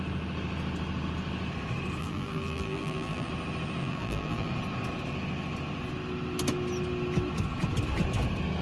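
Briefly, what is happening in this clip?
John Deere 7430 tractor's six-cylinder diesel engine running steadily, heard from inside the cab, as the front loader lifts and tips a bucket of chicken litter into the spreader.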